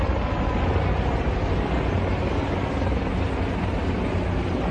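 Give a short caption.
A formation of military helicopters and jets flying past overhead makes a loud, steady low drone.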